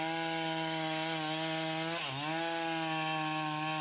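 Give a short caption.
Stihl two-stroke chainsaw cutting through felled tree limbs.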